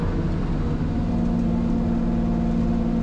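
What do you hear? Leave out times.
Jaguar XJS racing V12 engine running hard at speed on track.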